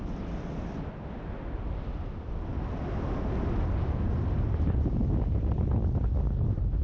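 Wind buffeting the camera microphone in paraglider flight, a dense low rumble. It grows louder over the second half as the glider banks into a turn and picks up speed.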